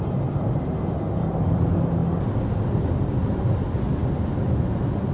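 Steady low rumble of a car travelling at highway speed, heard from inside the cabin: road and engine noise.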